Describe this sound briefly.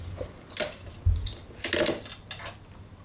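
Irregular clinks and knocks of metal hand tools and parts being handled during motorcycle workshop work.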